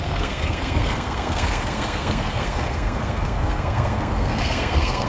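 Steady wind buffeting the microphone, with small waves washing against the rocks of a seawall.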